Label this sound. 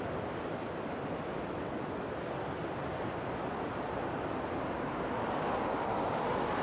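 ocean surf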